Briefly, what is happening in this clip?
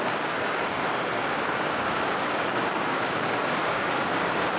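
Heavy rain falling on the plastic sheeting of a greenhouse roof, a steady, even hiss.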